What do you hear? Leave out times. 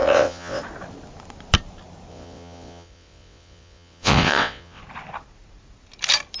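Model 1873-style lever-action rifle firing black-powder .44-40 (.44 Winchester Center Fire) cartridges.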